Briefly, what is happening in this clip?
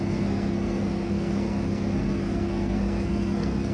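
Steady machine hum with two constant low tones, with a few faint clicks and taps over it.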